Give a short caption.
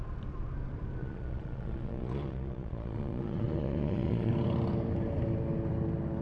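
Boom PYT Revolution 50cc scooter engine pulling away from a stop.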